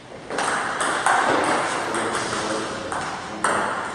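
Table tennis ball struck back and forth in a rally, starting with the serve about half a second in. A handful of sharp clicks of the ball on the bats and the table, each trailing off in the hall's echo.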